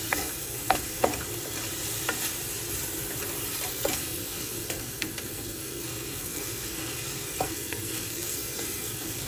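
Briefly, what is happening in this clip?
Onion-tomato masala with spice powders sizzling in a kadai as a wooden spatula stirs it, with scrapes and knocks of the spatula against the pan.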